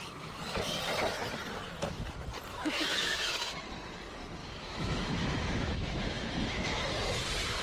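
Radio-controlled monster trucks driving over dirt and grass: motor and tyre noise with a few knocks, changing in character about halfway through.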